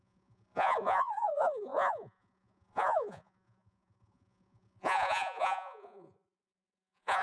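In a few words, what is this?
dog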